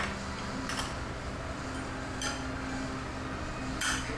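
Dishes and cutlery clinking: about four short sharp clinks, the loudest near the end, over a steady low hum.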